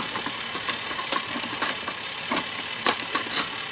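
Battery-powered toy Thomas engine running along its track: a steady motor whir with sharp clicks about twice a second.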